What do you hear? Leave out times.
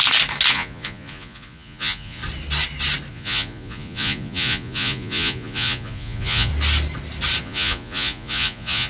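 Aerosol can of Duplicolor lacquer spray paint.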